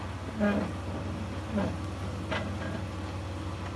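Jeep Wrangler TJ engine running steadily at low revs, a low drone, as the rock crawler creeps slowly down a rock ledge.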